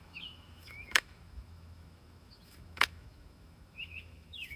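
Two sharp slaps of slide sandals landing on asphalt as a person hops, one about a second in and another about two seconds later. Birds chirp briefly in the background.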